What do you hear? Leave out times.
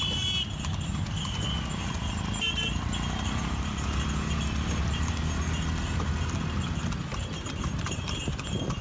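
A cart horse's hooves clip-clop steadily on a paved road as it pulls a horse cart, over a low rumble of street traffic.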